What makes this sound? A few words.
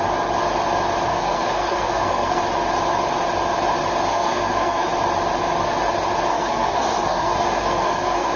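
air compressor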